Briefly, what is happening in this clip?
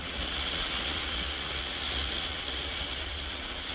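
Kawasaki Ninja 650's parallel-twin engine heard from the rider's seat, its pitch sliding down and up as the bike slows and pulls away in traffic.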